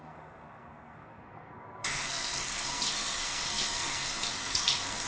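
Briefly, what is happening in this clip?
Low, fading background sound.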